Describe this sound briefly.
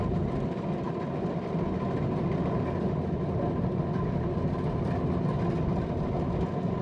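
Kubota DC-105X combine harvester running steadily as it cuts rice, its diesel engine and working machinery giving a continuous mechanical drone.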